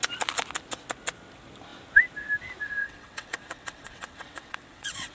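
Sharp mouth clicks and kissing noises in irregular runs, made to catch a puppy's attention, with a short high whistle-like squeak about two seconds in.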